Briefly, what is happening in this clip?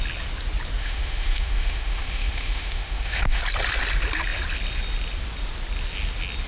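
A hooked largemouth bass splashing and thrashing at the surface beside a kayak, in three bouts of splashing.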